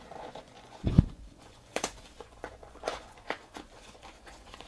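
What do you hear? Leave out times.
Plastic shrink wrap being torn off a trading card box and crinkled by hand, in scattered crackles and taps.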